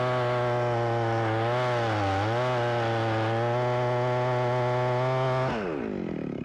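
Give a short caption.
Chainsaw cutting the undercut in a standing tree.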